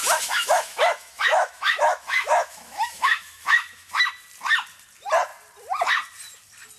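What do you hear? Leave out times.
Dogs barking in quick runs of short, high barks, with brief pauses between runs, as they play chase.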